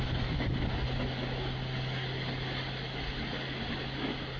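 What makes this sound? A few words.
track machine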